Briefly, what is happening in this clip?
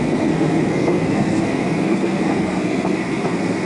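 Cabin noise of a Boeing 737-800 rolling along the ground: its CFM56 jet engines run steadily over the rumble of the wheels, with a scattering of brief clicks and rattles.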